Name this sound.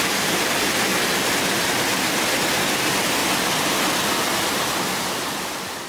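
waterfall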